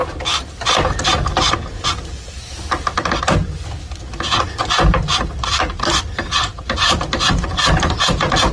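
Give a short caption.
Plastic interlock-type water purifier filter cartridge being twisted out of its head.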